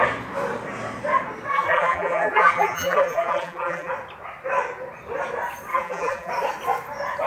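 Dogs yipping and barking in many short, high calls, several a second.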